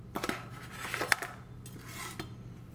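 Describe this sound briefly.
Kitchen utensil clatter: a knife cutting and tapping on a wooden cutting board, with a plate and utensils being handled, making irregular clicks and knocks.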